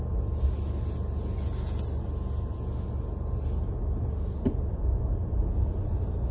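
Steady low rumble of a car running, heard from inside the cabin, with a faint steady hum above it and one small click a little under four and a half seconds in.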